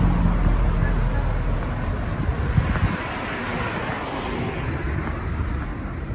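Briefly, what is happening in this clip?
Road traffic passing on a city street.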